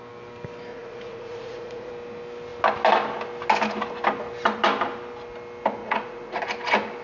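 Metal and plastic clicks and knocks as the spool gun's connector is worked into the welder's front socket and drive housing: a run of sharp irregular taps and scrapes from about two and a half seconds in, over a faint steady hum.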